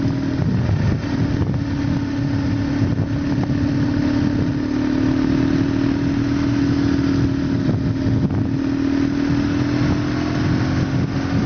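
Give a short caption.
BMW GS motorcycle engine running under way, heard from on board.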